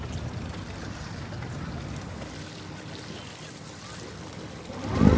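Wind and water noise around a small aluminium boat on the water, steady and without speech, swelling louder near the end.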